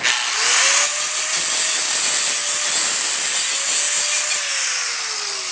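Handheld angle grinder spinning up and cutting off the end of a fully threaded steel bolt clamped in a vise. The cut is loud and lasts about four seconds. Near the end the motor whine falls as the grinder coasts down.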